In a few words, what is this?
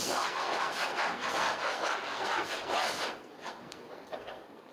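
vinyl flooring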